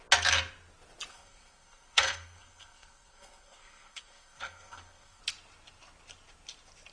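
Metal spoon scraping and clinking on a griddle pan as fried rice is scooped up: a few short, sharp scrapes and many light ticks.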